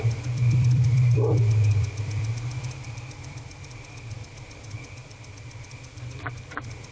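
Barn owl in a wooden nest box tearing at and swallowing a rodent: muffled knocks and scuffs at the start, a low rumbling brush about half a second in, then two sharp clicks near the end.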